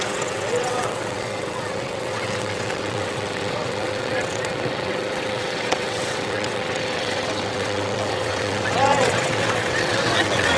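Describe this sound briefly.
Outdoor roadside ambience with indistinct voices of spectators.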